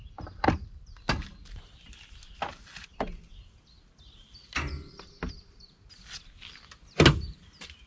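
A series of irregular knocks and thuds, as of things being handled and set down, with the loudest knock about six and a half seconds in.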